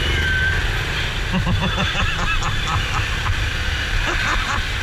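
Motorbike riding in busy city traffic: steady engine and road rumble, with a quick run of short, pitched horn honks in the middle and another brief cluster near the end.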